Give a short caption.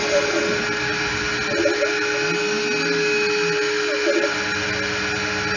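DIY five-axis CNC router at work carving XPS foam: the spindle holds a steady whine while the stepper motors' tones glide up and down as the axes move and the head tilts.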